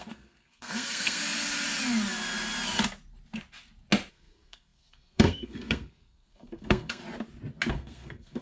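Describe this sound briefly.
Cordless drill-driver running a screw into the jump box's plastic case.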